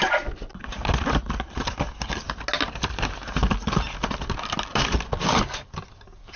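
A cardboard Funko Pop box being opened and its clear plastic insert pulled out: rustling and crinkling of cardboard and plastic, with irregular clicks and taps.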